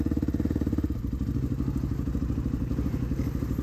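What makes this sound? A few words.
dirt bike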